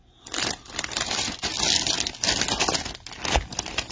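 Clear plastic bag around a football crinkling as the ball is handled and turned over inside it, starting about half a second in.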